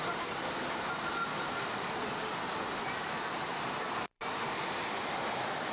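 Steady road and wind noise inside a car cruising at freeway speed. The sound drops out completely for a split second about four seconds in.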